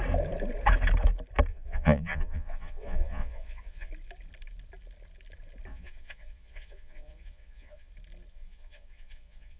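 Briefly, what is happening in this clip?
Muffled underwater sound picked up through a GoPro's waterproof housing.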